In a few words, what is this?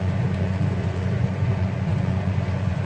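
stirring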